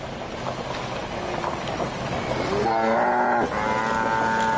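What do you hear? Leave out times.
Mountain bike rolling over a gravel road with wind on the helmet-mounted microphone.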